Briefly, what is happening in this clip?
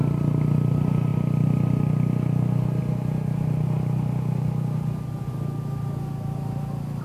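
Turnigy 2200KV brushless motor and propeller of a small scratch-built RC parkjet whining in flight.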